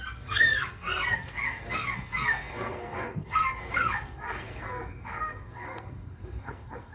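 Three-week-old XL American Bully puppy crying: a rapid run of short, high whimpers that rise and fall in pitch, about two or three a second, growing fainter in the second half.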